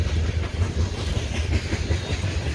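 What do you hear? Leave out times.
Freight train of open-top hopper cars rolling past at steady speed: a steady low rumble of wheels on rail, with repeated clicks as the wheels pass over the rail joints.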